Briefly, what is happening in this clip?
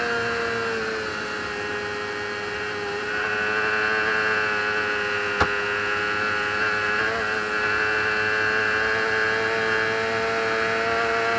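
Racing motorcycle engine at high revs, heard onboard together with wind rush. It holds a high, steady pitch with quick steps at gear changes.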